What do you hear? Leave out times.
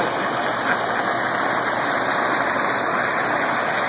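Steady rushing noise of churning water from a pond aerator running.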